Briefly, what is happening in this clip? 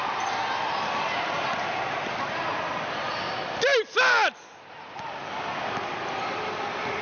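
Youth basketball game sounds in a gym: a basketball bouncing and shoes squeaking briefly on the court, over steady crowd chatter that echoes in the hall.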